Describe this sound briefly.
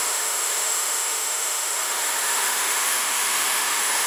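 Belt sander running while an oak knife handle is sanded against the belt, with a steady noise.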